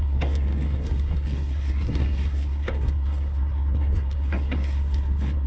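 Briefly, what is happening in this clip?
Wood chipper running steadily under load, its engine giving a loud, constant low drone. Irregular sharp cracks and snaps come through as branches and brush are fed in and chipped.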